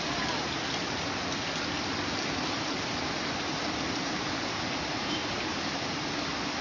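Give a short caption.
Floodwater rushing across a flooded street, a steady, even rush.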